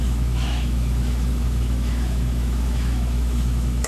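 A loud, steady low hum, with a faint brief hiss about half a second in.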